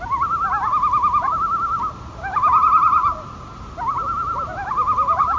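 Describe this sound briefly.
Common loon giving its tremolo.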